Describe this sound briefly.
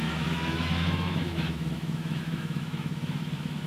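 Rally car engine running at idle.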